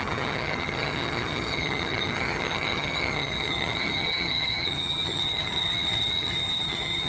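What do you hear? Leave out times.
Freight train of covered hopper cars rolling past at close range: a steady rumble of steel wheels on the rails.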